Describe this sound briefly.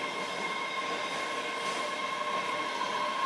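MBTA Red Line subway train moving slowly along a station platform.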